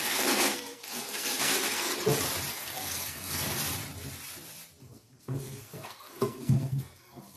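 Thin plastic produce bags rustling and crinkling as they are handled and packed into a plastic crisper drawer, with a few short, lower sounds near the end.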